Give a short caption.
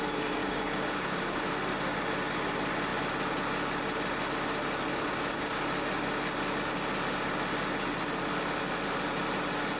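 Transit bus diesel engine idling steadily, heard from inside the passenger cabin, the bus standing still between slowing down and pulling off.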